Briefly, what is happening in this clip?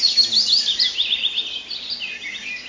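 A mixed chorus of songbirds chirping and singing over one another.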